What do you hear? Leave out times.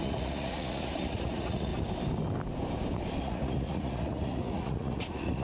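ETR500 high-speed electric trainset running away along the track, a steady rumble of rail noise with a few sharp clicks.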